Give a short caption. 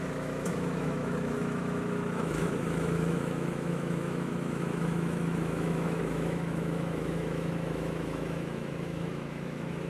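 Gasoline snowblower engine running steadily while clearing snow, growing gradually fainter as the machine moves away.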